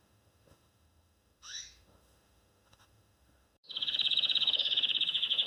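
A caged canary gives a single short chirp about one and a half seconds in. About three and a half seconds in, a caged songbird starts a loud, fast, even trill and holds it.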